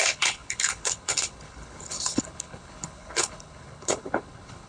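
Adhesive tape and plastic wrap being worked around a plant pot: a short tearing rip at the very start, then scattered crackles and clicks that thin out over the next few seconds.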